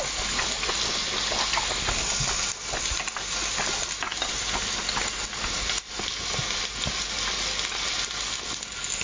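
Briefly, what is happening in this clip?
Meat sizzling on a Korean BBQ grill plate over a portable gas burner: a steady frying hiss with constant small crackles and pops.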